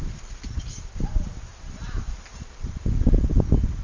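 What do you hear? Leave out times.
Gusts of strong storm wind blowing against the microphone.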